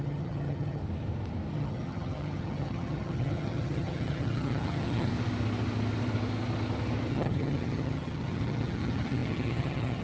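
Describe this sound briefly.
Diesel engine of a Freightliner fire-rescue squad truck idling steadily, heard close-up as a constant low hum.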